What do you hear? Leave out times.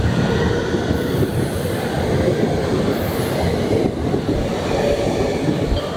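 Electric commuter train pulling out of a station and picking up speed.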